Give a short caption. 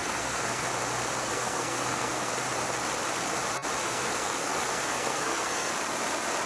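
Jordans Fireworks 'Silver Rain' ground fountain firework burning, its jet of sparks giving a loud, steady rushing hiss.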